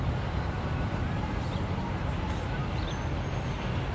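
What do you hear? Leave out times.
Car idling while stopped at a traffic light, heard from inside the cabin: a steady low rumble with street noise, and faint short high chirps now and then.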